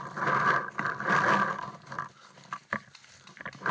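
Heavy breathing close to the microphone, in loud noisy bursts about a second apart, with a few sharp clicks in a quieter stretch in the middle.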